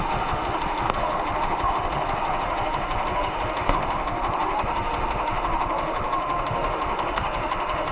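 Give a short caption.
Engine of a motorized outrigger fishing boat (banca) running at a steady speed with a fast, even beat, along with water rushing past the hull as the boat moves.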